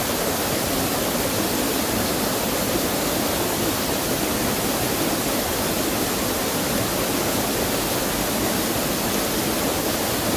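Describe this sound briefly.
Small mountain waterfall pouring into a rocky pool, with the stream running over the stones: a steady rush of falling water.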